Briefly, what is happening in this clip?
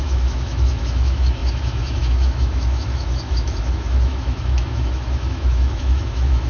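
Steady low background rumble.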